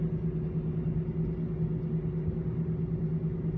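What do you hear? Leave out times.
Airbus A318's CFM56-5B engines at idle thrust while the airliner taxis, heard inside the cabin as a steady drone with a low hum and a higher steady tone above it.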